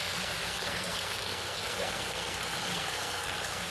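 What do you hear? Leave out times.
Thin potato slices deep-frying in hot oil in a large wok, a loud steady sizzle and bubbling.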